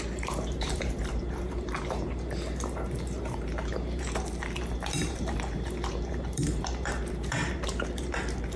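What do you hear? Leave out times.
German shepherd eating soft meatloaf from a plate, chewing and licking with scattered sharp clicks.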